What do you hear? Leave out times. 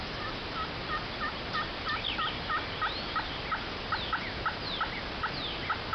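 Wild turkey yelping faintly.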